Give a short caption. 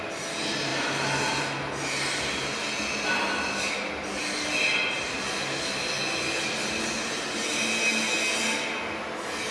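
Electric multi-rip circular saw machine (Perun MDS-170, twin 45 kW motors) sawing a squared cant into a beam and edged boards: a steady high-pitched whine of the blades in the cut, dipping briefly now and then, over a lower motor hum.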